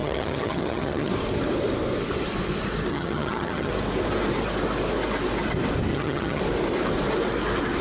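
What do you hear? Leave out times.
Ride-on miniature railway train running along its narrow-gauge track: a steady rumble of the wheels on the rails, with a faint clickety-clack.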